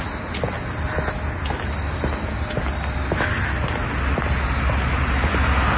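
Insects singing steadily in the trees, a high continuous chorus with short repeated pulses, with a few faint ticks over it.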